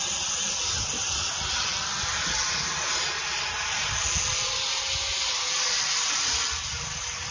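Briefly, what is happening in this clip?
Handheld power tool running steadily against a stainless-steel railing: a loud, high hiss with a faint whine underneath.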